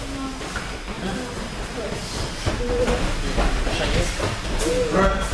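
Judo players grappling on the mats: jackets rustling and bodies scuffling and shifting, a steady noisy scuffle with occasional soft knocks, with voices across the hall.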